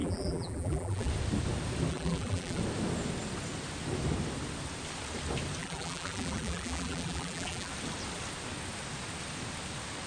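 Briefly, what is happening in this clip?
Heavy rain pouring steadily onto dry sandy ground during a thunderstorm.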